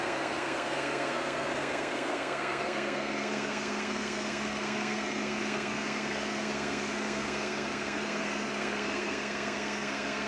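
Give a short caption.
Hino FB truck's diesel engine running steadily on the move.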